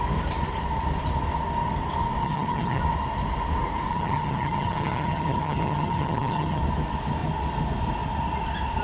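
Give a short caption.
Singapore MRT train running, heard from inside the carriage: a steady low rumble of wheels on track with a continuous whine over it.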